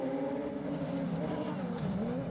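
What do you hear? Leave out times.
Off-road racing car engines at high revs. The pitch climbs.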